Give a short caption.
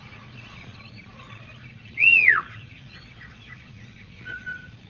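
Herding whistle commands to a border collie: short whistled notes at irregular intervals, some in quick rising pairs and some level.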